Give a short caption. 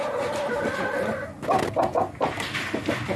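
Chickens clucking.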